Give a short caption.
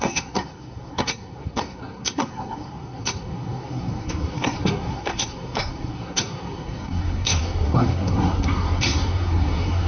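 Hand tools knocking and clinking on metal.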